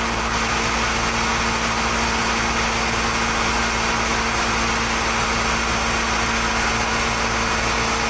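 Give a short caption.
Steady electrical hum with an even hiss underneath. The hum holds a few constant tones and never changes. No bird calls are heard.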